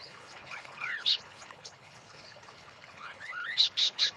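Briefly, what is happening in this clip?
Female white-rumped shama (murai batu) calling: phrases of fast, dry rattling chatter alternate with clear arching whistles that rise and fall, repeated over and over. These are the female's calls played to bring a male shama into breeding condition.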